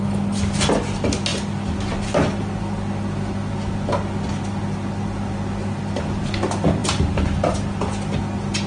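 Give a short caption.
A steady low hum with a dozen or so short, sharp taps and knocks scattered through it.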